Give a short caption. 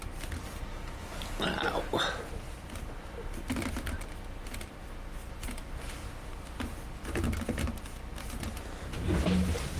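Scattered light clicks and taps.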